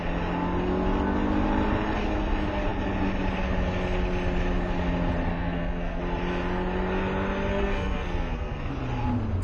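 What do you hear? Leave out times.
Mitsubishi Lancer Evolution's turbocharged four-cylinder engine, heard from inside the cabin on a fast track run.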